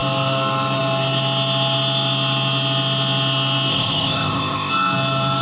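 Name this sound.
CNC mill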